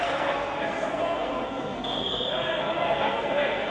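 Voices in a sports hall, with two sharp knocks right at the start and a short, steady, high whistle blast about two seconds in: the referee's whistle restarting the wrestling bout.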